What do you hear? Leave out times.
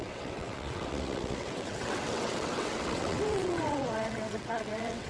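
Small sea waves washing over a concrete seawall and breakwater rocks, with wind rumbling on the microphone.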